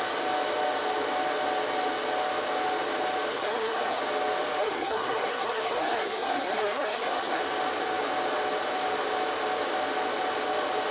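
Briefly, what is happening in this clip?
HP ProLiant DL380 G3 server's cooling fans running during its power-on self-test: a steady whir with several steady whining tones on top.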